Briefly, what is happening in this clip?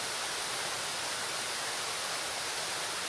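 Fountain water pouring from a raised bowl and splashing into the pool below: a steady, even rush of falling water.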